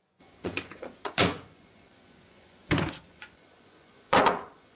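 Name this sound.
pouring and cracking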